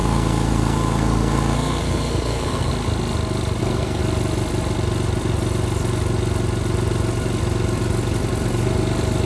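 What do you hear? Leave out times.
A 3400-watt portable inverter generator running steadily on its freshly cleaned carburetor.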